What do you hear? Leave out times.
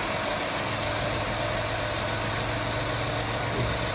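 Heavy diesel earthmoving machinery working.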